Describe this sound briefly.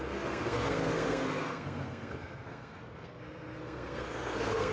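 Supermodified race cars' V8 engines running around the oval.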